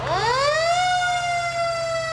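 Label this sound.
siren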